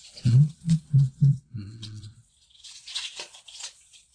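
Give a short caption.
Disposable medical gloves being pulled on and worked over the hands close to the microphone: crinkly rustling and stretching.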